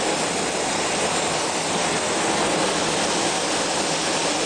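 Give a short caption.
Compressed-air spray gun hissing steadily as it atomizes spray-chrome solution onto a metal plate.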